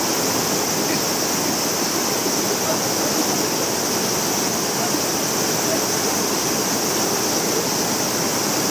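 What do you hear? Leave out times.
Shallow mountain stream rushing over and around granite boulders: a steady, loud rush of water that does not let up.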